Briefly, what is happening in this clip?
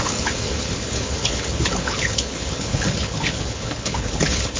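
Water dripping and trickling in many small, quick drops and light splashes.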